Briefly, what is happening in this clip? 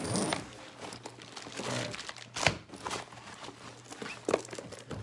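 Crinkling and rustling of handled plastic or paper, with many scattered clicks and small knocks, over a steady low hum.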